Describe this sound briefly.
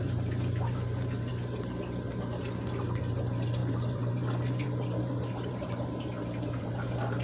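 Aquarium fish-room background: water trickling and splashing from tank filtration over a steady low hum, with a few faint clicks.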